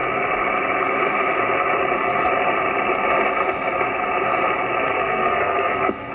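Steady hiss of 80-metre band noise from a Kenwood TS-940S shortwave transceiver's speaker in single-sideband receive, cut off above a narrow voice bandwidth and carrying faint steady tones. It drops suddenly in level a little over five and a half seconds in.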